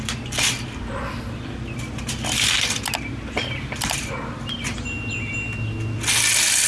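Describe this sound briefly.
Handling a metal tape measure and a marker on a concrete floor: scattered clicks and taps.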